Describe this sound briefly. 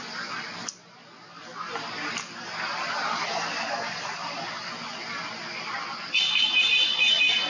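Outdoor ambience with a steady high hum and faint, indistinct voices.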